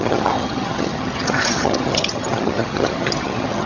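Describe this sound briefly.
Close-miked wet chewing and mouth sounds of someone eating goto, soft Filipino rice porridge, with scattered sharp clicks and the occasional scrape of a metal spoon scooping the porridge from a paper cup.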